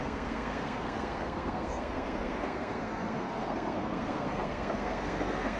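Steady wash of city road traffic, a continuous even noise with no single vehicle standing out.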